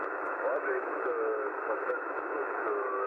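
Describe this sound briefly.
CB transceiver on single sideband (USB) receiving a weak, distant station: a voice barely readable under a steady, narrow-band hiss, with faint regular clicks.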